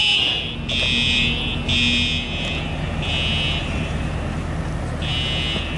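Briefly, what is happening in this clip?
School fire alarm sounding during a test.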